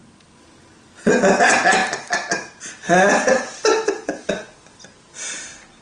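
A woman laughing in a run of loud bursts starting about half a second in, followed by a breathy exhale.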